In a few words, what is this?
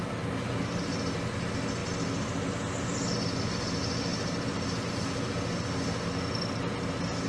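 metal lathe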